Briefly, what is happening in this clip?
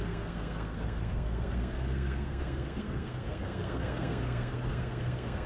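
Suzuki 300 V6 four-stroke outboard running steadily under way, with water rushing in the wake and wind on the microphone.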